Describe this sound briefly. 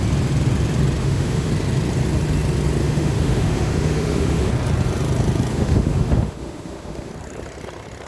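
Small motorbike engine running while riding, mixed with wind rumble on the microphone.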